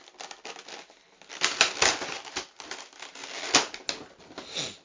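Plastic packaging crinkling and crackling as an action figure and its accessories are worked out of the tray, irregular, with a few sharper snaps about two and four seconds in.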